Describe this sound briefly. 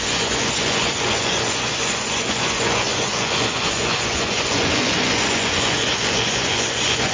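Gas welding torch flame hissing steadily while copper return bends are joined onto a dehumidifier condenser coil.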